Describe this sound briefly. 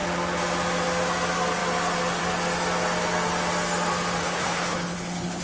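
Kuraki KBT-11WA CNC horizontal boring mill running a program: a steady machine hum with whining drive tones as the axes travel and the rotary table turns.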